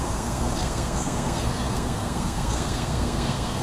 Electric Cicadas, Alexandria, Louisiana, USA - Electric Cicadas
Okay, not really electric but listen... Dogs barking, squirrel chatter, bugs, traffic, birds.
Tascam DR100 MK2